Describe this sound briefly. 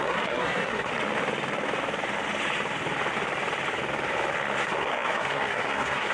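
Helicopter's rotor and turbine engine running close by as it hovers and lifts over the pad.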